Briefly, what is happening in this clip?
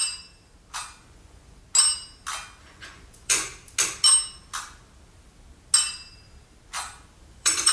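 Percussionists striking small objects on a tabletop: sharp, ringing clinks and taps in an irregular rhythm.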